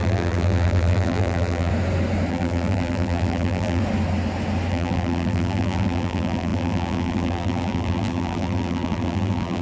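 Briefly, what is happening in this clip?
Skid steer engine running steadily under load, driving a brush mower on its front.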